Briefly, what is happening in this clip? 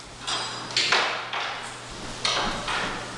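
Plates and cutlery being set down and slid on wooden tables.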